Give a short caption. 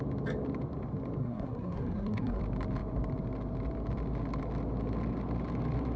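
Inside a small Abarth hatchback's cabin as it drives off from a stop: a steady low rumble of the car and tyres, with hail and rain ticking on the roof and windscreen in scattered sharp clicks.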